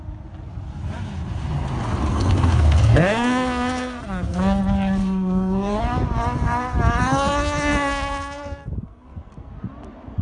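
Rally car approaching and passing at speed on a gravel stage: a rising rush of noise, then the engine revving high, its pitch climbing and dropping back at each gear change, until the sound cuts off suddenly near the end.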